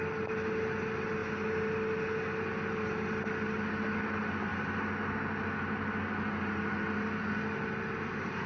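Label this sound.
excavator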